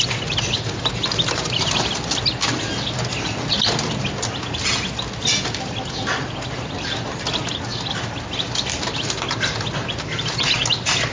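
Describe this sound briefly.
Young Yellow-Legged Hatch gamefowl chicks peeping, many short high calls in quick overlapping runs, with a few sharp taps.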